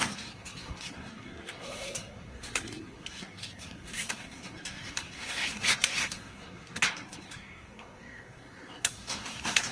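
Hungarian Giant pigeons cooing in low calls that rise and fall, with scattered sharp rustles and clicks, the loudest of them about two-thirds of the way through and near the end.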